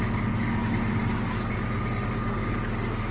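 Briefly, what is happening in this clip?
2005 Jeep Liberty running steadily at idle, with noise from its five-speed manual transmission in the hum; the transmission is noisy and does not sound good, and it is missing mounting bolts.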